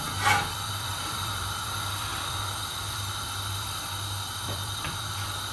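Steady faint low electrical hum with an even hiss, with a light knock about half a second in.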